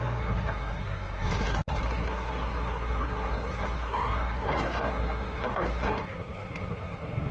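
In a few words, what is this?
engine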